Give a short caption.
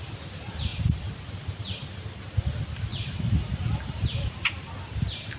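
Outdoor rural ambience: a steady high insect drone.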